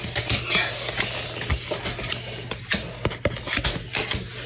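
Pokémon trading cards being flipped through by hand, one slid behind another: a string of soft, irregular flicks and card-on-card slides.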